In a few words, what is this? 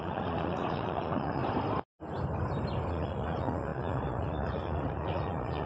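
river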